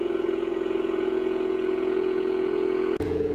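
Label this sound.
car engine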